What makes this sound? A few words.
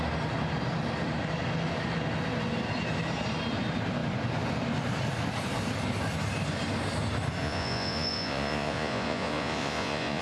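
freight train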